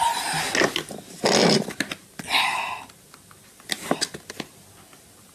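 Plastic knocks and clicks from a Sebo vacuum cleaner's body being handled while a part on it is prised at, with a short scraping burst about one and a half seconds in. The handling noises die down about halfway through.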